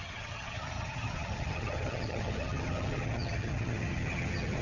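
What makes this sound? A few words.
pressure washer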